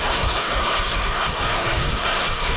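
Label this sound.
band saw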